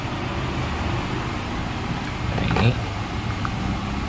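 A steady low rumble in the background, with a short louder sound rising and falling about two and a half to three seconds in.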